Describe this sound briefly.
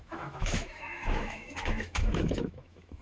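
Irregular clicks, knocks and rustling as an air conditioner's plug and yellow extension cord are handled and pushed into a power bar.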